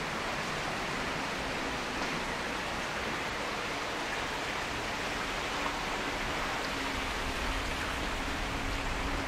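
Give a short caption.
Steady, even rushing ambient noise echoing in a concrete underpass, with no distinct events.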